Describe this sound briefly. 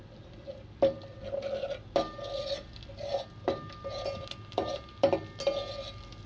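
A metal spoon stirring and scraping in a steel cooking pot, with clinks that set the pot ringing.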